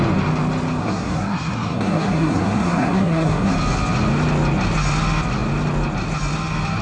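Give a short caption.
Ultra4 off-road race car's engine heard onboard, revving up and falling back over and over as the car is driven hard over rocks and desert trail.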